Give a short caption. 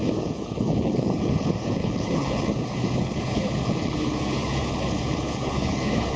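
The Queen Emma pontoon bridge's propeller engines running steadily as the floating bridge swings back into place across the channel.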